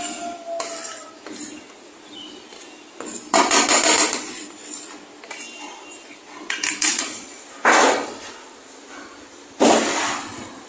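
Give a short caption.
A plastic spoon scraping and knocking on a steel plate as flour is scooped into a plastic jar, in about five short bursts of clatter.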